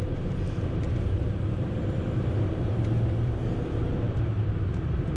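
Fiat Panda driving along at steady speed, heard from inside the cabin: a constant engine hum over tyre and road rumble.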